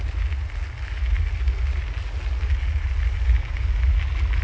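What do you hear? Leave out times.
Wind buffeting the microphone while cycling: a low rumble that gusts up and down quickly, with a faint hiss above it.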